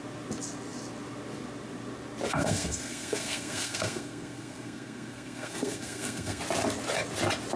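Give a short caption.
Cat moving around inside a cardboard box: irregular knocks, taps and scratches against the cardboard.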